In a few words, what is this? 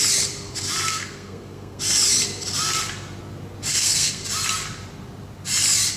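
servo motor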